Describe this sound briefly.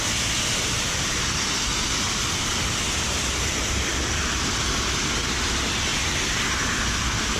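Rain and passing cars' tyres hissing on a wet road: a steady wash of noise that swells a little as cars go by.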